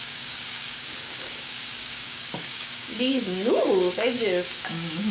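Shrimp, scallops and beef sizzling on the grill ring of an electric hot pot, a steady hiss. A click comes about two and a half seconds in, and a person's voice is heard briefly past the middle.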